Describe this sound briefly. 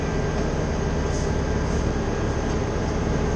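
Crane truck's engine running steadily.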